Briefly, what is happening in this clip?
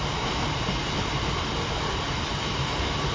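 Freight train's open box wagons rolling past at speed: a steady rumble and rattle of wheels on rail.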